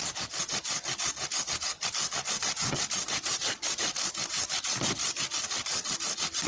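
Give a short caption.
Tomatoes rubbed back and forth on a handheld grater in rapid, rhythmic strokes.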